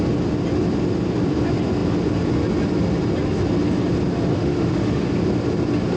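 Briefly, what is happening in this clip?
Boeing 767-400 jet engine and airflow noise heard inside the passenger cabin during climb-out after takeoff.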